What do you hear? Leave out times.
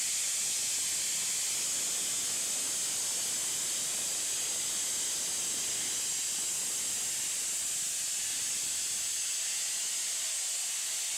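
Rebuilt Bulleid Battle of Britain class steam locomotive 34053 Sir Keith Park starting away with its cylinder drain cocks open, steam hissing loudly and steadily.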